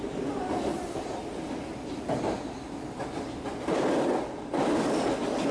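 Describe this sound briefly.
Kita-Osaka Kyuko electric train running, heard from inside the front car.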